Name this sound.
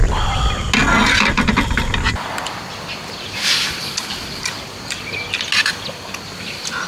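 cookware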